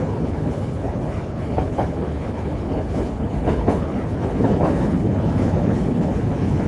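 Moving passenger train running along the track: a steady rumble of wheels on rail, with scattered sharp clacks as the wheels cross rail joints, heard from an open carriage doorway.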